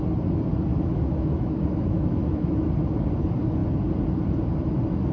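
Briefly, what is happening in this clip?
Steady cabin noise inside a Boeing 737-700 on approach: a constant low rumble of airflow and the twin CFM56-7B turbofans, with a faint steady whine above it.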